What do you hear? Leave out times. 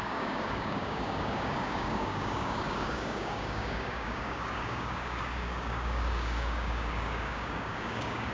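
City road traffic: a steady wash of cars driving past.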